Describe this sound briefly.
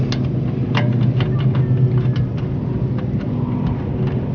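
Scattered metal clinks and taps as a bolt, washers and nut are fitted by hand at the lower mount of a Bilstein shock absorber on a Ford F550 front axle. A steady low mechanical hum runs underneath.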